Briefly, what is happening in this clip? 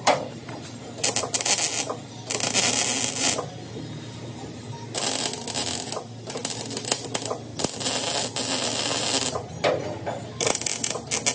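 Wire-feed welder crackling in short bursts with brief gaps as stitch welds are laid along the seam of a shortened steel pickup bed.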